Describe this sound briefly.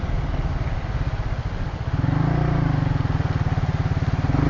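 Motorcycle engine pulling away under way, its low firing pulses dense and steady.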